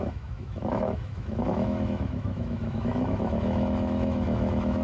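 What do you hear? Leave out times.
Can-Am Maverick side-by-side engine revving hard while stuck in deep mud: about six quick blips of the throttle.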